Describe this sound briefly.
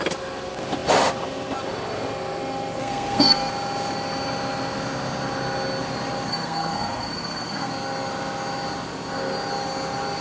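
Horizontal CNC machining centre's spindle running a cutter through a metal part, a steady machine hum with a few thin, steady whining tones.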